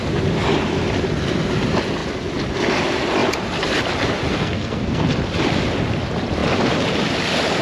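Wind buffeting the microphone over choppy water splashing against a pier, a steady rushing noise with a few faint knocks from the plastic bait bucket being handled.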